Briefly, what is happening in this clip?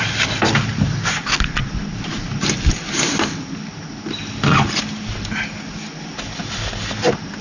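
Hand-tool work on top of a 5.9 Cummins diesel engine.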